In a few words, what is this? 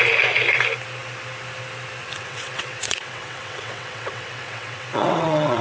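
dog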